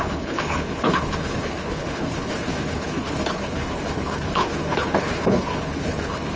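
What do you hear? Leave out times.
Small scattered clicks and ticks of a screwdriver working at the screws of a balsa RC airplane fuselage's hatch.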